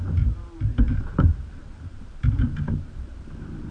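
Wind rumbling on the microphone and water slapping against the kayak hulls, with a few sharp knocks.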